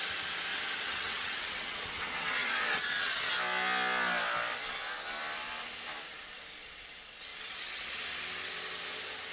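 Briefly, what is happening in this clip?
Handheld electric polisher running against a semi-trailer's aluminium front panel, its motor whine rising and falling in pitch as it loads up and frees under pressure.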